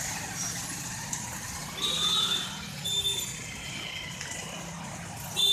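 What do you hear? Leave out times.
Motorcycles riding past at low speed with engines running, and several short horn honks over them.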